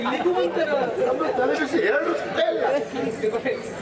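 Speech only: men talking back and forth in stage dialogue.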